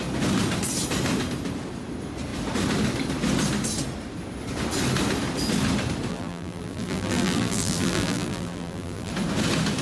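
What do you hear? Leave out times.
Autorack freight cars rolling past, their steel wheels clicking and clattering over the track.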